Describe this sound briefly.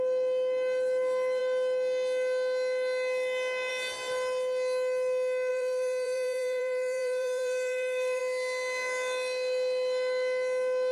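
American Signal T-128 electromechanical rotating siren sounding a steady, unwavering tone, the full-alert signal. Its horn turns on its mount, so the loudness dips slightly now and then as the horn sweeps round.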